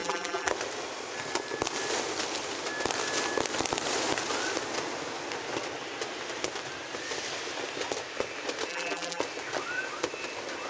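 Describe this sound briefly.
Fireworks and firecrackers going off across a city: a dense, continuous crackle of many small bangs.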